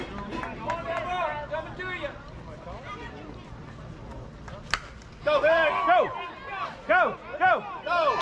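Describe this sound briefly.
A crowd of parents and children at a youth softball game shouting and cheering, many voices overlapping, after a quieter stretch of scattered talk.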